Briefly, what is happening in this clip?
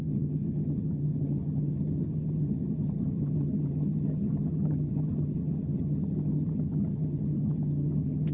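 Steady rumble of a Boeing 737's jet engines heard inside the passenger cabin as the airliner taxis.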